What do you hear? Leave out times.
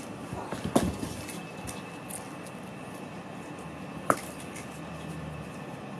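Munchkin cats padding and shuffling about on a foam floor mat, with light taps and clicks.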